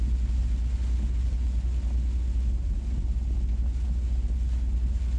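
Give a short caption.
Steady low drone of a semi truck's diesel engine and road noise at highway speed, heard from inside the cab, unchanging throughout.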